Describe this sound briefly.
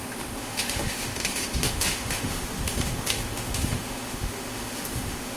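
Light metallic clicks and taps as an Ibanez S520 electric guitar's strings are threaded and wound at the headstock tuners.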